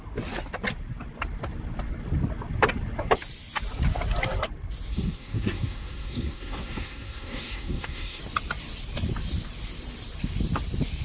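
Airless paint spray gun hissing steadily as it sprays primer onto a corrugated steel roof. The hiss starts about three and a half seconds in and breaks off briefly soon after. Before it there are only scattered knocks over a low rumble.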